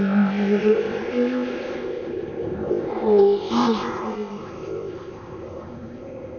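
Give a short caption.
Historic competition cars driven hard on a mountain hillclimb, engines revving and changing pitch through the gears as they pass, with some tyre squeal.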